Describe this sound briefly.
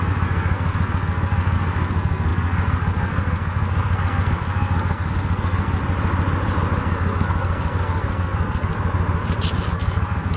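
2004 Yamaha V-Star 1100's air-cooled V-twin idling steadily through its stock exhaust pipes.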